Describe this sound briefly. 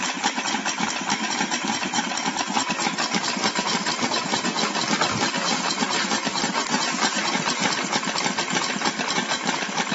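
Homemade tin-can Stirling engine, with a balloon diaphragm and a CD flywheel, running on the heat of tea lights: a faint, steady, rapid mechanical ticking.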